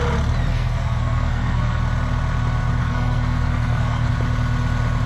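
Kubota tractor's diesel engine running steadily at a constant pitch under load as it pulls a pipe-layer tine through the ground, cutting a trench.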